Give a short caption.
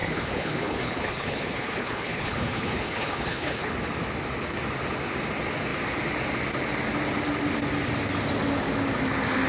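Steady road traffic noise from vehicles, among them a heavy truck, driving past on a road.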